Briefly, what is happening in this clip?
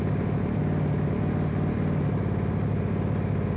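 Single-cylinder four-stroke engine of a Honda C70 Cub, bored to 122cc with a racing cam, idling while its carburetor idle screw is turned with a screwdriver.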